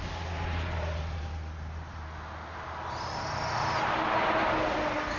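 A motorcycle rides past, loudest about half a second in, then a MAN refuse truck drives by close, its engine and tyres the loudest sound about four and a half seconds in before fading away.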